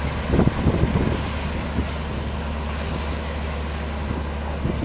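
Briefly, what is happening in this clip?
Cargo ship's engine running with a steady low drone as the ship reverses in to dock, under a constant hiss of wind.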